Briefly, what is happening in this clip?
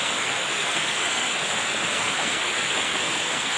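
Liquid oxygen tank trailer venting gas from its top vent during unloading: a loud, steady hiss that does not change.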